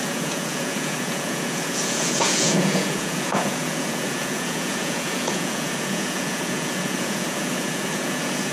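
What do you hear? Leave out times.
Steady background hum, with occasional sharp clicks and taps as small RC crawler axle parts and a hex driver are handled during hand assembly on a workbench.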